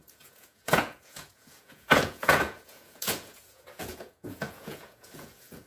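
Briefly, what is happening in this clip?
A large cardboard shipping box being unpacked by hand: irregular sharp snaps, crackles and rustles as its plastic strapping is worked off, the cardboard flaps are bent and torn open, and bubble wrap crinkles.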